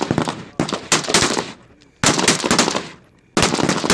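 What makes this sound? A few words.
rifle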